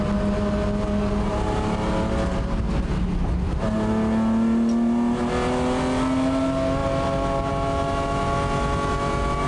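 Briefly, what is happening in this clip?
BMW M3 race car engine heard from inside the cockpit, pulling hard through the gears.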